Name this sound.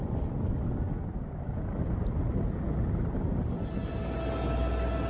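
rumble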